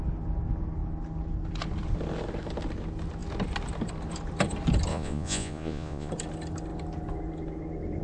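A bass being landed at the side of a fishing kayak: a few seconds of splashes, knocks and clicks from the fish and tackle, loudest about five seconds in, over a steady low hum.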